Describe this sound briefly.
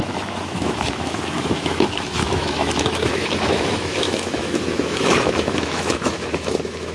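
Jeep Wrangler JK Rubicon crawling over a rocky trail: the engine runs low and steady while the tyres crunch over loose rock, with scattered clicks and knocks of stones, two sharper knocks standing out.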